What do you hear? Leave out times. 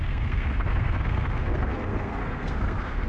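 Loud wind buffeting and rumble on the action camera's microphone as the mountain bike rolls downhill over a rocky trail.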